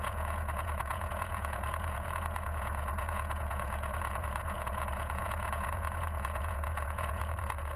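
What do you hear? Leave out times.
Motorcycle engine idling steadily, heard from a camera mounted on the bike.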